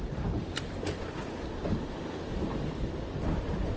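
Steady low rumble of a fishing boat's engine mixed with wind on the microphone, with two sharp clicks about a second in.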